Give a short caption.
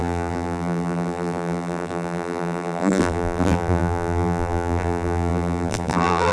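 A few clicks and a knock.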